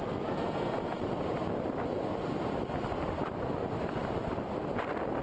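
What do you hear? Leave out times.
Bixler 1.1 foam RC plane in flight, heard from its onboard camera: steady, loud rush of wind across the microphone with the electric pusher motor and propeller running under it.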